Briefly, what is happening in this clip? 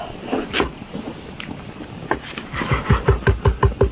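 Raw chicken breast being pounded flat for schnitzel on a wooden cutting board.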